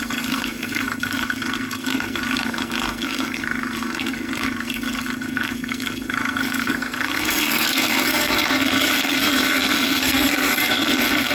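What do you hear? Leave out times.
Magnetic stir plate spinning a stir bar through a flask of hot agar and malt-extract mixture: a steady hum with the liquid swirling.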